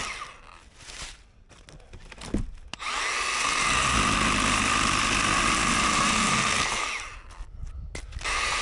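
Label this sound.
pruning saw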